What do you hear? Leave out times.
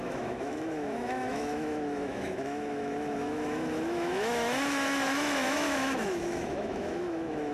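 Midget race car's four-cylinder engine heard from the cockpit at racing speed.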